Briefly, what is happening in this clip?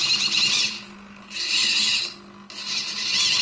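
R/C servo motor and gearbox whining as it drives the linear actuator's carriage back and forth along its chain, in about four separate moves with short pauses between them. The whine rises and falls in pitch with each move as the servo seeks its commanded position, closing the loop through a slider potentiometer.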